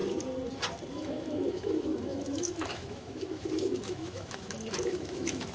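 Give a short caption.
Domestic pigeons, red Madrasi pigeons among them, cooing over and over in a low, wavering murmur.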